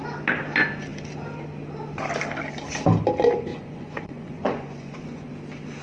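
Light clinks and knocks of a plastic mixer-grinder jar being handled and set onto the mixer base, the loudest knocks a little after the middle. A faint steady hum runs underneath.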